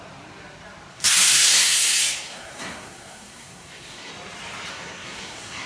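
A sudden loud hiss of rushing compressed air, lasting about a second, then a shorter, weaker puff, over a low steady hum.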